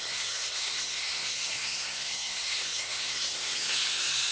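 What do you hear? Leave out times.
SkinPen electric microneedling pen buzzing steadily as its needle cartridge is run over the skin of the neck.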